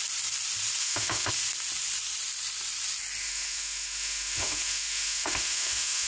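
Chopped bell peppers sizzling as they fry in oil in a pan, stirred with a utensil that knocks against the pan several times about a second in and twice more later.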